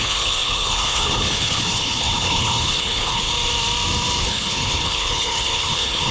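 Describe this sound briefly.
Zipline trolley pulleys running along the steel cable.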